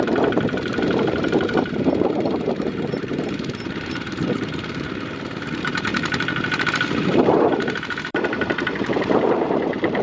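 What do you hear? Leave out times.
Two-wheel walking tractors' single-cylinder diesel engines chugging under load as they haul loaded trailers through a muddy rice field.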